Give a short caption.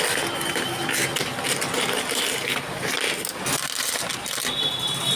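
Irregular close rustling, scraping and crackling clicks.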